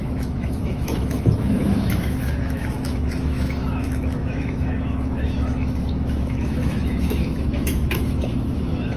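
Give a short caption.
A steady low hum under occasional light clinks and knocks of metal pans and utensils.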